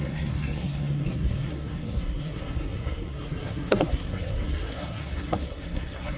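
A boat's motor running with a steady low hum. There is a sharp knock about four seconds in, and a lighter one a second and a half later.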